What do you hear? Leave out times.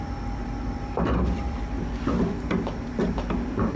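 Wooden spoon knocking against the sides of a stainless steel pot while stirring a thick cheese sauce.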